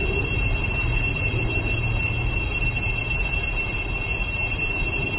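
Steady room tone in a large hall: a low hum with a few thin, high, unchanging tones over it.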